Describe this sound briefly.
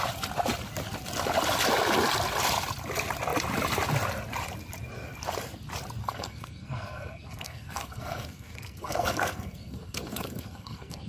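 Shallow muddy water sloshing and splashing in irregular bursts as hands grope through the mud for fish.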